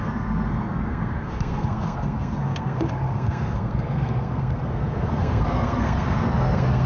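Steady low rumble of road traffic with a faint engine hum, swelling as a vehicle passes about five and a half to six and a half seconds in.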